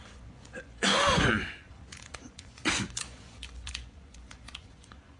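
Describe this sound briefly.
Clear plastic cigar packaging crinkling and rustling in the hands, with small scattered clicks.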